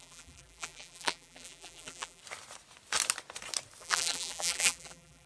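Gift wrapping paper being picked at and torn open by hand: a few faint clicks, then two short bouts of crinkling and tearing about two and a half and four seconds in.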